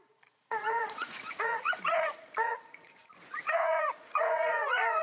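Hounds baying on the track of a hare in snowy woods, giving repeated short, rising-and-falling cries that start suddenly about half a second in, with two voices overlapping near the end.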